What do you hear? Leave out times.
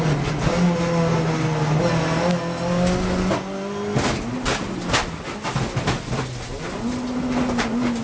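Renault Clio Cup race car heard from inside the cockpit, its engine running hard at high revs.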